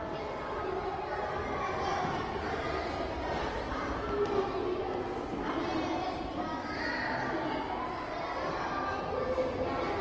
Divadlo v Dlouhé
school children leaving the theater performance in the passage.